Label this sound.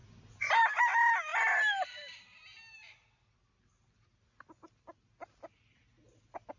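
rooster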